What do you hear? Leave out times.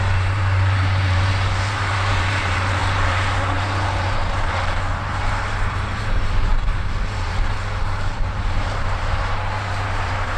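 White Field Boss 185 tractor's Cummins 8.3-litre inline six-cylinder diesel running steadily under load, pulling a chisel plow through corn stalks. The engine drone holds steady.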